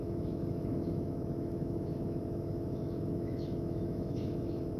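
Steady low machine hum with a few faint soft ticks in the last couple of seconds.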